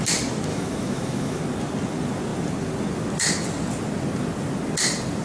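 Wire cutter snipping the excess copper conductors of a CAT-6 cable flush against a keystone jack: a few sharp snips spaced one to three seconds apart.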